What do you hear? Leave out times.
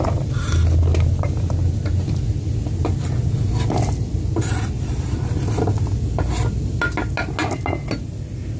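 Broad kitchen knife chopping vegetables on a wooden cutting board: runs of quick, sharp knocks with short pauses between.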